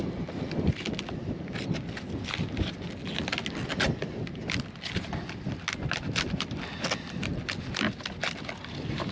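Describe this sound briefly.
Old, decayed wooden hull planking being pried and chipped apart with a hand scraper: an irregular run of sharp cracks and snaps as pieces of wood break away, with scraping in between.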